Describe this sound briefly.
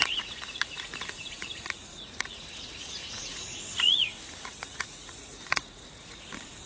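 Raccoon's claws scratching and clicking on a box turtle's closed shell, with soft rustles in the grass.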